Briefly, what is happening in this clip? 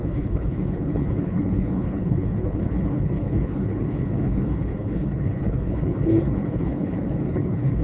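Steady road and engine noise heard from inside a moving vehicle.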